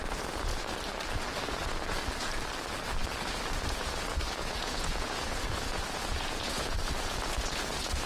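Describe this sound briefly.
Heavy rain pouring down, with a dense hiss of rain on the ground and many sharp close drop impacts.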